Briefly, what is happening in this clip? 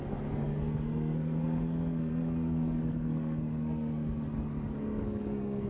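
Honda VFR800X Crossrunner's V4 engine under way on a winding road, its pitch rising and falling several times as engine speed changes.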